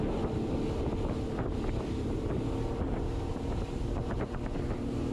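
Outboard motor of a Highfield Sport 390 inflatable boat running steadily under way, with wind buffeting the microphone and water rushing along the hull.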